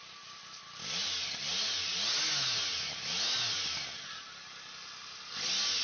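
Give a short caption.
Triumph Tiger 955i's three-cylinder engine idling steadily.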